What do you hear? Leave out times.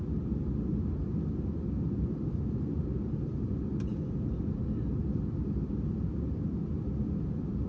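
Steady cabin drone of an Airbus A321-231 in flight, from its IAE V2500 turbofans and the airflow over the fuselage, heard from inside the main cabin. The drone is deep, even and unchanging.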